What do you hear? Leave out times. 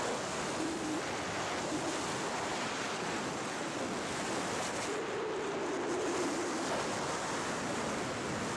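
Wind rushing over the microphone during a parachute descent.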